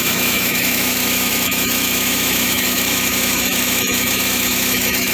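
Generac-built 7 kW air-cooled standby generator engine running steadily at constant speed with no load, just after starting.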